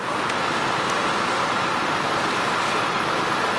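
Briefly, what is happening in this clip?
Fire engine running at the scene.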